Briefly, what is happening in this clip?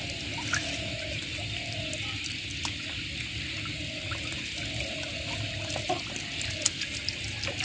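Water trickling and dripping, with scattered small wet clicks and splashes as hands scoop small fish out of a net into a bowl.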